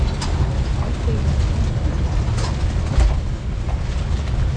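Steady low rumble of street noise, with a few short clicks or knocks.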